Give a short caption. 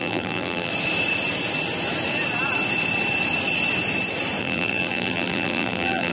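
Jet aircraft noise on the airport apron: a loud, even rush with several steady high-pitched whining tones over it.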